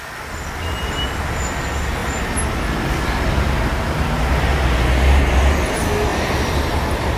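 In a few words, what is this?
vehicle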